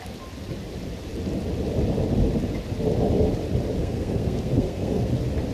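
Thunder rumbling over steady rain, swelling about half a second in and then continuing as a deep, uneven rumble.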